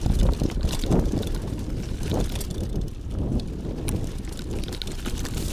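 Mountain bike riding down a dirt forest trail: wind noise on the microphone over the tyres rolling on the dirt, with frequent irregular rattles and knocks as the bike goes over bumps.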